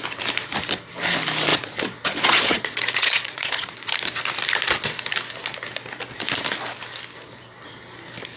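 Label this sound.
packaging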